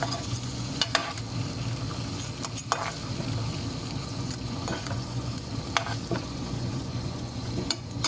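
Fish and sliced vegetables sizzling in a frying pan as a slotted metal spatula stirs and pushes them around, with a few sharp clicks of the metal spatula striking the pan.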